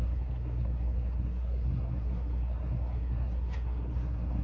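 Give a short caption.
Steady low mechanical hum of a running motor.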